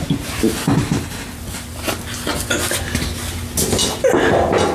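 Irregular knocks, clicks and rustling as a cap is taken down from a wall hook and swapped for the one being worn, close to a desk microphone, with the loudest handling near the end.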